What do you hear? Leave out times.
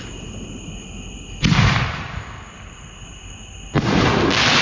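White Hot Scorpion 5-inch canister shells going off.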